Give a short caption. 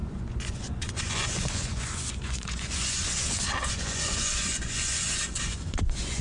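Hands squeezing and crumbling powdery gym chalk mixed with baby powder and cornstarch.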